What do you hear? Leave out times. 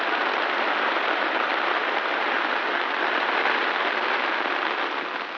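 Heavy rain pouring down steadily, a dense, even hiss of a prolonged downpour.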